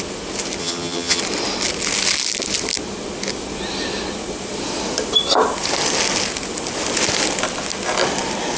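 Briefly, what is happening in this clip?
Scattered light clicks, taps and scrapes of a hand centre punch being set and pressed against an aluminium T-track to mark screw-hole centres, over a faint steady hum.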